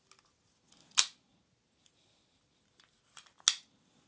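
A DELI DL006Z folding utility knife being folded and opened: two sharp clicks of the blade lock snapping, about two and a half seconds apart, with a few faint ticks of handling in between.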